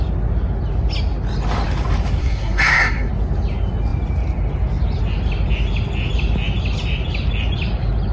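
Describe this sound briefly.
Birds calling.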